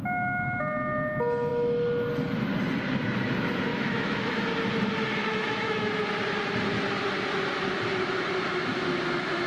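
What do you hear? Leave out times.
Moscow Metro 81-717/714-type train pulling into a station.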